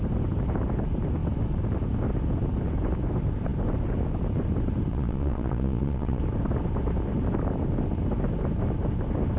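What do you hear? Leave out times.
Wind buffeting the microphone in a steady low rumble, with the hiss and faint patter of rain.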